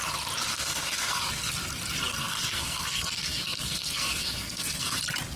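Water poured in a steady thin stream into a cooking pot full of pork leg, chilies and herbs, trickling and splashing onto the food; the pour stops shortly before the end.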